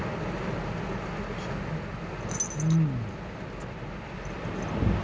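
Heavy thunderstorm rain falling as a steady hiss. About two and a half seconds in, a short low moan rises and then falls in pitch. A few brief knocks and clicks come near the end.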